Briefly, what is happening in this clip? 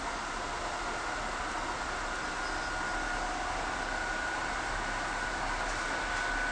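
Inside a moving electric suburban train: a steady running rumble and hiss from the carriage, with a faint motor whine that slowly rises in pitch as the train gathers speed.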